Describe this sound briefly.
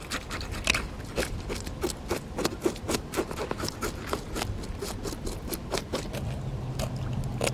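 A knife scraping and cutting through a freshly caught fish as it is gutted and cleaned on a rock, with many short clicks, scrapes and crunches.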